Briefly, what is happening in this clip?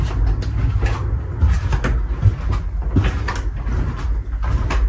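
Footsteps and knocks as someone steps into a mobile home and walks across its floor.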